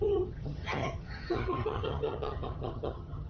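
A woman laughing hard in a quick run of short "ha-ha" bursts, with a brief knock about half a second in.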